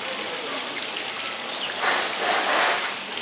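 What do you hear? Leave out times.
Steady hiss of rain falling on a wet street.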